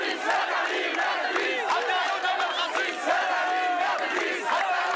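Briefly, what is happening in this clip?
Large crowd of men shouting together, many voices overlapping at a steady, loud level.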